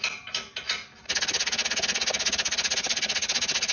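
Ratchet wrench clicking in a fast, even run for about three seconds, starting a little over a second in, as a bolt through the steel trailer-tongue tube is run down.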